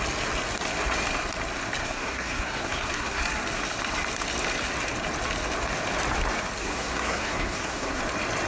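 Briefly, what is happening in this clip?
Bike tyres rolling fast over a wet gravel track, with wind rushing over the camera microphone: a steady hiss and low rumble with scattered small clicks of grit.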